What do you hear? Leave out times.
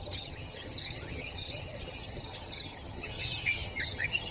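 Bushveld dawn ambience.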